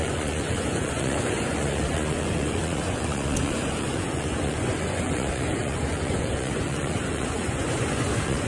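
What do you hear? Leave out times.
Steady rush of turbulent water churning below a dam spillway.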